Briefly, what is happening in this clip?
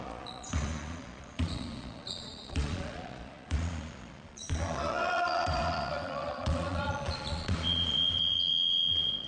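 Basketball bouncing on a hardwood gym floor, repeated sharp thuds echoing in a large hall, with players shouting now and then.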